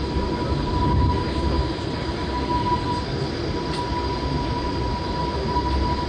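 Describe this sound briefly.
Gornergratbahn electric rack railway car running along the track, heard from inside the carriage at an open window.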